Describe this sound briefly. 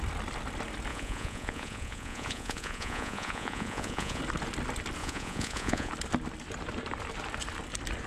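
Electric mountain bike riding down a dusty dirt singletrack: a steady rush of tyre and air noise, with frequent small clicks, knocks and rattles as the bike goes over bumps.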